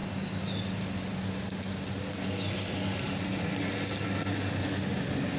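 A tortoise biting and chewing a ripe strawberry: faint, soft wet clicks and nibbles, several close together in the middle, over a low steady hum.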